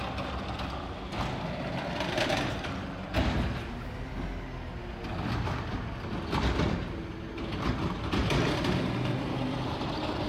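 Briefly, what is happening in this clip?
Garbage truck's diesel engine revving hard.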